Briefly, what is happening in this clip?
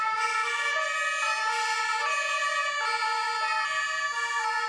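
Fire engine two-tone sirens sounding, alternating steadily between a high and a low note.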